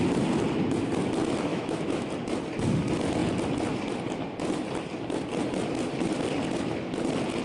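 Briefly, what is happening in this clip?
Aerial fireworks and firecrackers going off in a continuous barrage: a dense, unbroken crackle of many rapid bangs overlapping one another, with no let-up.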